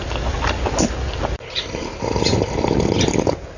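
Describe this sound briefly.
Close-up eating sounds: chewing with many small wet clicks.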